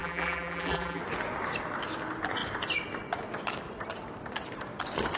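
Table tennis ball clicking off the bats and the table in an irregular run of sharp taps, over the steady hum of the arena. A brief high squeak comes about two and a half seconds in.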